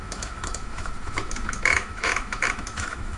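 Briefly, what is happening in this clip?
Computer keyboard keys and mouse buttons clicking at irregular intervals, in short runs of keystrokes with pauses between. A faint steady high whine runs underneath.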